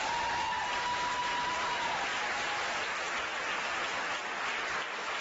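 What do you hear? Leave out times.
Audience applauding steadily in a large hall.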